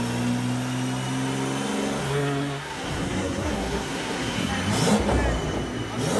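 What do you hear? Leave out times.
2016 Porsche 911 Turbo S's twin-turbo flat-six running under load on a chassis dyno.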